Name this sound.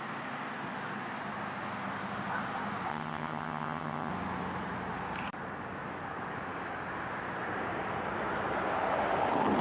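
commuter train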